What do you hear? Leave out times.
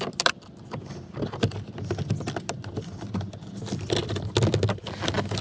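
Irregular small clicks and scrapes of a flat-tip screwdriver working at the black plastic locking clip on a seatbelt's electrical connector.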